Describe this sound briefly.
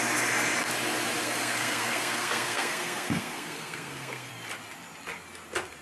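Hoover Legacy/Duros canister vacuum cleaner running steadily.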